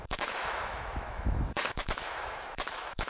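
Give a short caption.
Handgun shots in a field-shooting string: about fourteen sharp reports at uneven spacing, some nearly overlapping as several shooters fire at once, each trailing off in an echo.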